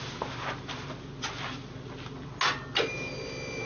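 Motorcycle switched on: a sharp click, a second click, then a steady electric whine lasting about two seconds, the Harley-Davidson touring bike's fuel pump priming at key-on. A few faint footsteps and shuffles come before.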